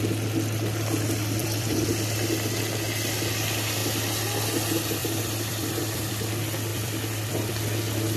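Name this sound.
frying food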